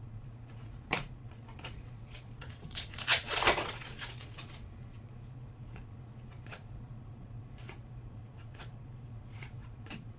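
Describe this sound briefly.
Trading cards and a foil pack wrapper being handled.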